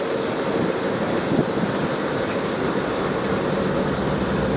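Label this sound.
road traffic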